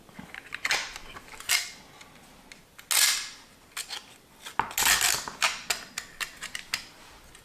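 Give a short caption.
Handling noise from loading 35mm film into an open Miranda/Soligor TM SLR: a scattered series of sharp clicks and knocks from the camera body and film canister, with several short rustles as the film tip is fed into the take-up spool.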